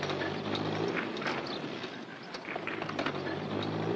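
Pindair Skima 4 hovercraft running: a steady, low, pitched engine-and-fan hum that eases a little around the middle and builds again toward the end.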